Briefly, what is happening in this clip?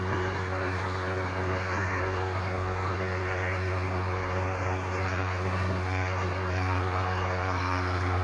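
A heavy vehicle engine running steadily, with a constant low hum under an even rushing noise.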